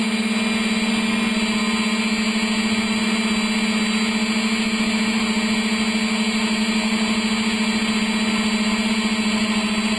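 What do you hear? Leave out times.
3DR Iris+ quadcopter's electric motors and propellers running in flight, heard from the camera on board: a loud, steady buzzing hum that holds one pitch, over the hiss of the propellers.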